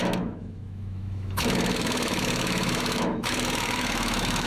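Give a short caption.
Impact wrench hammering in bursts on trailer axle bolts.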